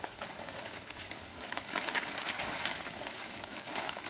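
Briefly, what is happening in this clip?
Dry, bare branches and twigs scraping, rustling and cracking against clothing and backpacks as people force their way through dense scrub, with many small crackles and snaps.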